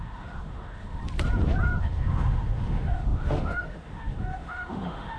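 A chorus of snow geese calling: many short, overlapping honks throughout. Strong wind rumbles on the microphone underneath and swells about a second in.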